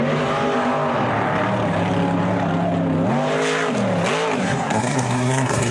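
Mega truck engine running hard through a mud course, its pitch climbing and dropping with the throttle several times. About three and a half seconds in, as the truck jumps, it rises and falls sharply, then holds steady near the end.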